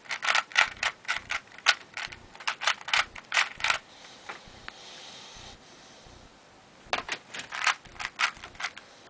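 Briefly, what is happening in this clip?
A 3x3 Rubik's cube turned rapidly by hand: fast runs of plastic clicking and clacking as the layers snap round, in bursts.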